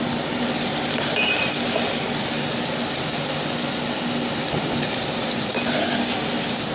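Beef burger patties frying in olive oil in a pan on medium heat, a steady sizzle. A couple of light clicks stand out, the sharpest about five and a half seconds in.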